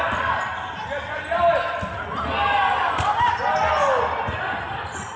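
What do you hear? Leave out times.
Volleyball gym din: many overlapping voices calling and chattering, with repeated thuds of volleyballs being hit and bouncing on the hardwood floor, echoing in the large hall.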